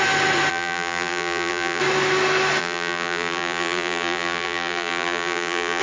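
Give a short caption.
Kirow Multi Tasker railway crane's engine and hydraulic drive running under load as it lifts a freight wagon, a steady whining drone.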